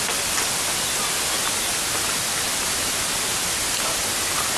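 Steady, even static hiss, with a few faint clicks.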